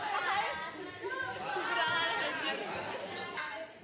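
Chatter of many students talking over one another in a classroom, their overlapping voices echoing in the room.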